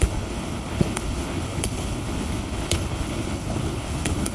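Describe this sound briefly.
Campfire of split kindling crackling.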